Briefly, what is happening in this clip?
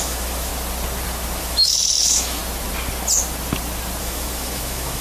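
Short, high-pitched bird chirps now and then over a steady low hum.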